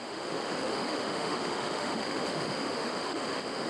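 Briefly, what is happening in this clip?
Small mountain creek rushing over stones, a steady even rush of water that dips briefly a few times.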